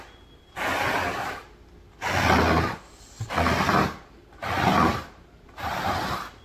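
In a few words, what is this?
hair remover brush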